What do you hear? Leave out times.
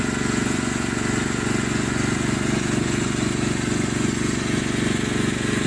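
Honda FF500 tiller's single-cylinder four-stroke engine running steadily on its first test run after preparation.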